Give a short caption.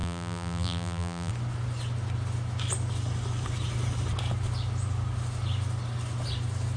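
Small birds chirping in the background.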